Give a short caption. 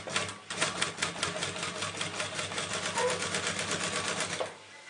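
Industrial flatbed sewing machine stitching leather.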